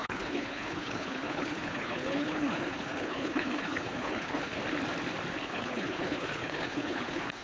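Shallow stream running over rocks: a steady rush of water that drops to a quieter background near the end.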